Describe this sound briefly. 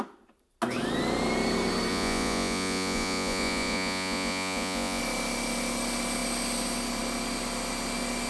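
Fortress 27-gallon oil-free air compressor switched on with a click: the motor and pump start with a quick rising whine and run steadily, breaking in with the tank drain valve open.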